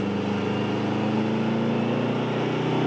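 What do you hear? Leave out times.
A 2004 Subaru WRX's turbocharged flat-four runs while the car drives.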